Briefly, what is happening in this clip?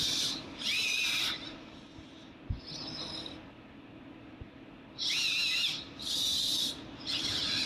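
Robotic hand built from Robotis Dynamixel servos whirring as its fingers move into gestures.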